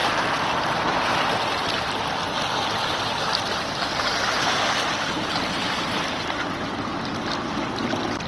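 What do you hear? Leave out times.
Small waves lapping and washing over a pebbly lakeshore, a steady watery rush with a few faint ticks of stones.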